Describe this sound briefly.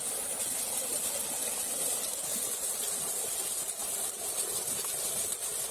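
Many fish crowded in a drawn seine net, thrashing at the surface of shallow pond water and splashing without pause: a steady, even rush of spray.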